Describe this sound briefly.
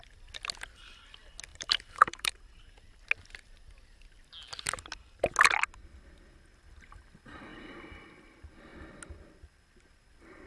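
Seawater sloshing and slapping around a camera bobbing at the surface.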